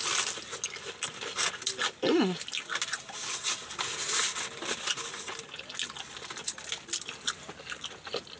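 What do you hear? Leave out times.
Close-up eating of crispy fried chicken: irregular crunches of the breading between bites and chewing.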